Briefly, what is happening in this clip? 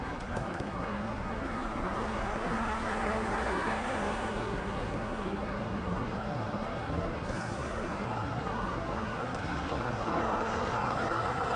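Electric trams running past on a city street amid road traffic.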